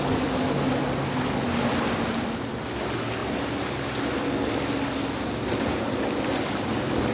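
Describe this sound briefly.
Outboard-powered motorboats running at speed past the shore, engines droning over the rush of spray and chop, with wind buffeting the microphone.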